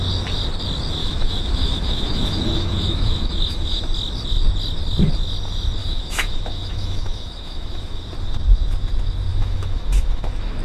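An insect singing a steady, rapidly pulsing trill, strongest in the first half and fainter later, over a low rumble from the moving outdoor recording. Two short clicks come later.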